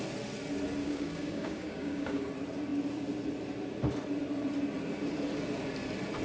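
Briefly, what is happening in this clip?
Food truck kitchen at work: a steady drone from the ventilation and cooking equipment, with two longer bursts of high hissing, like food going onto a hot flat-top griddle, and a few sharp clanks of metal utensils.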